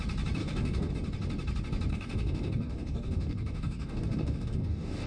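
An old diesel truck engine cranking on its starter without catching, in a fast, even rhythm. The engine will not start because air has got into the fuel system after the truck ran low on fuel.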